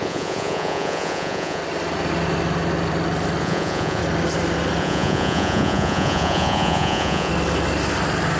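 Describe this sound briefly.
A JCB 8040 mini excavator's diesel engine idling steadily, a low even hum.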